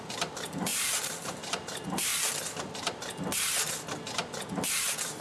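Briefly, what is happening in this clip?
Automated fork-making press with a pneumatic feeder cycling over and over.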